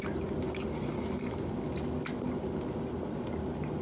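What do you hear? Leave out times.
Scattered small crackles and clicks of a cooked shrimp's shell being peeled apart by hand, over a steady low room hum.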